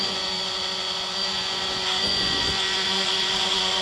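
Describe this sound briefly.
Multirotor drone's electric motors and propellers whining steadily, heard close up from a camera on the drone itself.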